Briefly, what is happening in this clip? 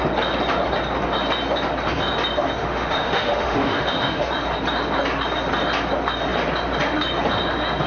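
Wine bottling line running: rotary filler machinery with a steady mechanical hum and a thin high whine, and glass bottles clinking and rattling against each other and the star wheels.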